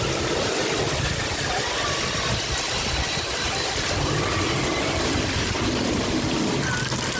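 Electric motors and gears of RC crawler trucks whining faintly, rising and falling as they drive through shallow floodwater. Running water and rain make a steady hiss.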